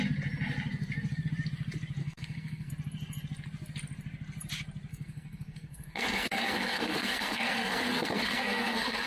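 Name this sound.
running water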